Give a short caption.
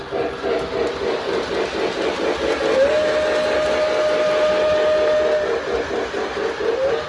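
Lionel LionChief John Deere 0-8-0 O gauge steam locomotive's onboard sound system chuffing rhythmically as the train runs along the track.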